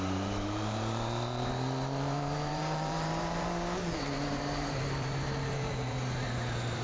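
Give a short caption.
Triumph Street Triple 675's inline three-cylinder engine revving up under acceleration.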